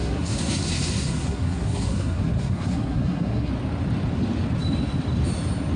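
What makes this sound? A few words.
freight train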